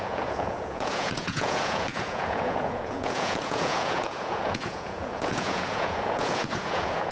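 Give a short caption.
Class 2 consumer fireworks going off.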